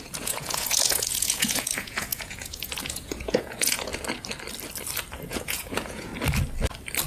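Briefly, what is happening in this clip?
Close-miked eating of a pita gyro wrap and fries: bites and chewing with irregular crackles and mouth sounds.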